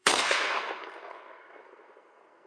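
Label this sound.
shotgun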